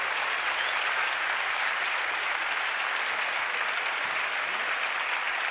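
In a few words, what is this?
applause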